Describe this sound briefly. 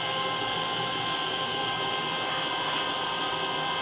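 ETENWOLF Vortex S6 portable air compressor running in its high-volume inflate/deflate air mode.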